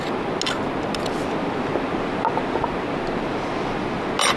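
A metal spoon scraping and clicking against a metal garlic press, with a sharp ringing metallic clink about halfway through and a short scrape near the end, over a faint steady hiss.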